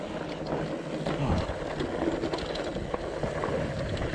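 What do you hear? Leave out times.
Mountain bike rolling over a rocky dirt trail: tyres crunching on dirt and stone, with many small clatters from the bike over rocks.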